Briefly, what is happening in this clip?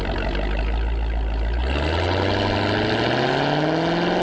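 Dodge Charger Hellcat's supercharged 6.2-litre Hemi V8 through a Corsa Xtreme exhaust, heard right at the tailpipe.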